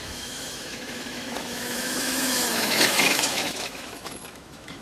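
Zero XU electric motorcycle riding up and passing close by: a quiet electric motor whine with tyre hiss, growing to a peak about three seconds in and then fading as it goes away.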